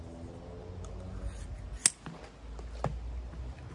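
Shears cutting through a rubber bicycle inner tube: quiet snipping, with a sharp click about two seconds in and a weaker one about a second later.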